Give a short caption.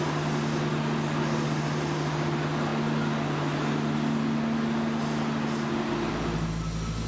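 Diesel multiple unit engines at a station platform: first a steady idling hum.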